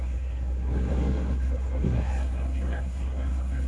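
Safari ride vehicle driving along its track, a steady low rumble of engine and road noise, with faint voices of other riders about halfway through.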